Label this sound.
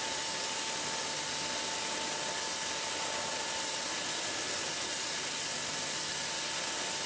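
roasting machine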